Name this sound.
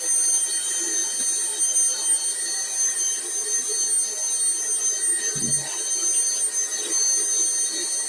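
cordless tool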